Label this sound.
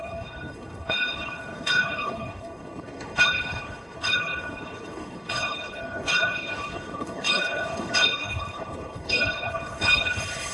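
locomotive bell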